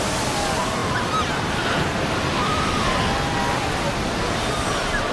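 Surf breaking over a crowd of Cape fur seal pups on the shore of an incoming tide: a steady rush of waves and foaming water, with faint wavering bleats from the pups over it.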